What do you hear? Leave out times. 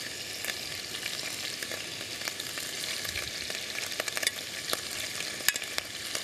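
Beef cubes searing in hot melted butter in a pot, a steady sizzle with frequent sharp pops as the meat is browned.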